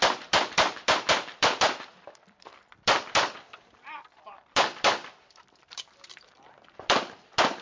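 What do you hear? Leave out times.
Pistol fire during a practical shooting stage run.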